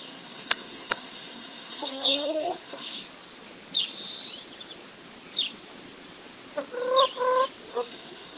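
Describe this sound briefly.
Brown hen clucking softly.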